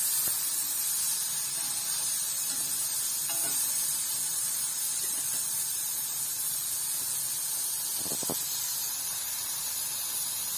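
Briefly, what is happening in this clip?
Athalakkai (small wild bitter gourds) sizzling steadily as they dry-fry in oil in a kadai, with no water added, being sautéed until brown.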